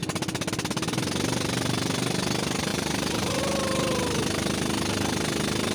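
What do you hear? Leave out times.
Small boat engine running just after being started, with rapid, evenly spaced strokes.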